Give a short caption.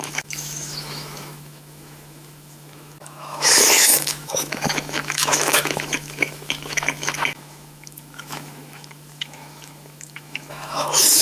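Close-miked eating: a person biting into and chewing seafood boil food, with four loud bites and crunches spread through and quieter chewing between them.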